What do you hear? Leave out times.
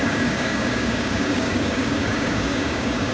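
Boeing 777-300ER's GE90-115B turbofan engines running at taxi power.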